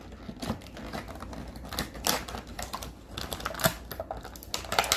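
Irregular clicking and crackling of stiff clear plastic toy packaging being handled and squeezed.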